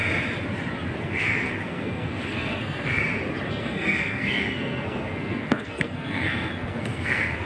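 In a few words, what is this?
ambient noise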